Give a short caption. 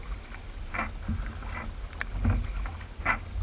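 Kayak paddle strokes on a Hobie Revolution 16 kayak.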